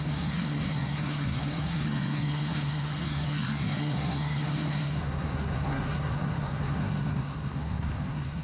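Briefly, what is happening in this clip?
Magni Gyro gyroplane engines running with their pusher propellers turning: a loud, steady drone.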